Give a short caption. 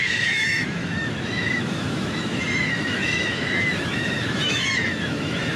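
A flock of shorebirds and gulls calling: many short, arching chirps, repeated and overlapping, over the steady wash of surf.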